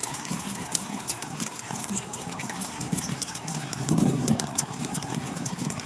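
Footsteps on a dirt trail, an uneven run of soft low thuds with the rustle of a hand-held phone jostled at each step, and one louder thump about four seconds in.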